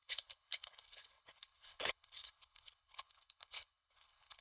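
Origami paper rustling and crinkling in the hands as a flap is creased and folded: irregular short, crisp crackles, with a brief pause about four seconds in.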